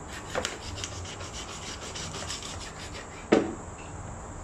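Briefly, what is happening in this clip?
A cleaver working through a whole raw duck on a cutting board. It starts with a quick run of rubbing sawing strokes.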